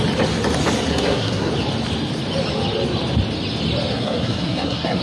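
Outdoor background noise with faint bird calls and a single dull thump about three seconds in.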